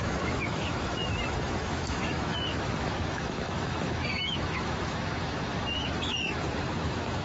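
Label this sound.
chickens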